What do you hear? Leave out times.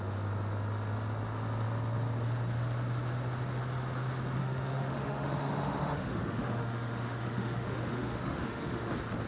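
Motorcycle engine running while the bike is ridden along a road.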